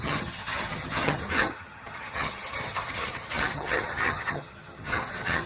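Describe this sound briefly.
Styrofoam (expanded polystyrene) being scraped and rubbed by hand in a run of quick, uneven strokes as a carved figure is shaped and smoothed.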